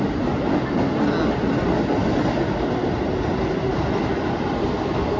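Keihan electric train running along an underground station platform: a steady loud rumble of wheels on rails as the cars go by, easing off a little in the second half.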